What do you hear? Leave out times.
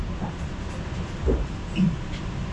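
Low, steady rumble of a train, with faint indistinct voices in the background.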